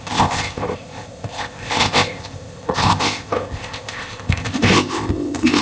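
A kitchen knife chopping leafy greens roughly on a cutting board, in irregular strokes about every half second.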